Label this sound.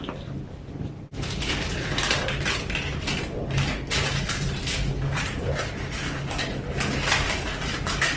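paper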